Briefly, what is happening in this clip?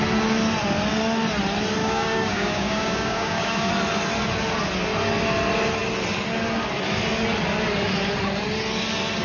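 Gas chainsaw engines revving up and down continuously, the pitch wavering as the throttle is worked.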